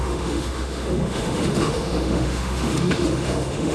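Water sloshing around a person's legs as he wades step by step through a shallow concrete water-treading (Kneipp) basin, with the basin's inflow spout pouring and trickling into it. A steady low rumble runs underneath.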